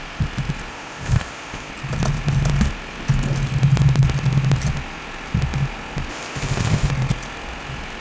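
Typing on a computer keyboard: irregular keystrokes in short runs, heard as soft clicks over dull low thuds.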